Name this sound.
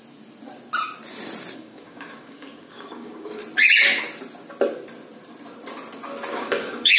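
cockatiel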